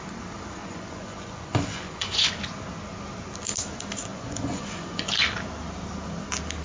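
Small plastic Lego bricks being handled and pressed together: scattered clicks and snaps, with two sharp snaps close together a little under four seconds in and another about five and a half seconds in.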